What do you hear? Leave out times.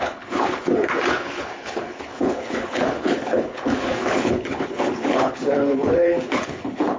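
Cardboard packaging and foam inserts being handled and pulled out of a laptop shipping box: irregular rustling, scraping and knocks of cardboard.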